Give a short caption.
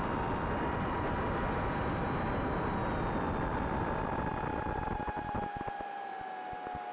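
Small FPV quadcopter's electric motors and propellers whining steadily, with rushing air, as picked up by the onboard camera.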